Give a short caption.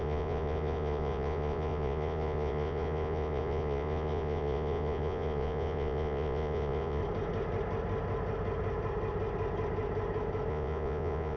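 Diesel switcher locomotive engine running steadily under a constant whine, heard from aboard the locomotive.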